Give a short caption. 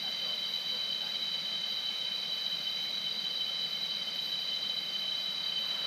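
A steady, high-pitched drone of rainforest insects, typical of cicadas, held at an even pitch over the steady rush of river water.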